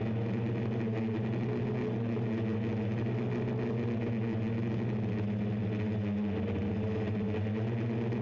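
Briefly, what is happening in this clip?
Six brushless motors and 10-inch propellers of a hand-built DJI F550-style hexacopter, heard up close from its onboard camera: a loud, steady multi-tone hum whose pitch wavers slightly as the motors keep correcting against strong wind.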